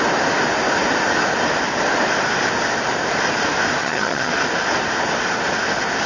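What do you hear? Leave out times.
Steady rush of wind and road noise from a motorcycle cruising at motorway speed, the 2003 Yamaha YZF600R Thundercat's inline-four engine running under the wind.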